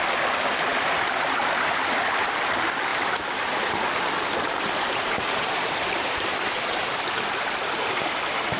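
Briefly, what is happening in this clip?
Creek water rushing steadily over rocks and spilling into a rock pool.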